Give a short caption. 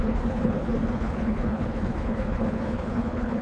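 Heavy waterfall pouring around and onto a helmet-mounted camera.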